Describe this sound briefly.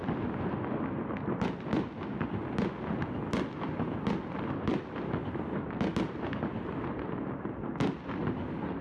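Many fireworks and firecrackers going off at once across a wide area.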